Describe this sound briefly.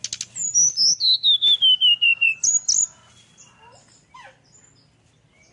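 Brown-chested jungle flycatcher singing from its cage.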